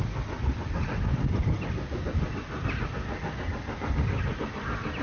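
Steam locomotive, an LSWR T3 4-4-0, working towards the crossing in the distance, heard as an uneven low rumble.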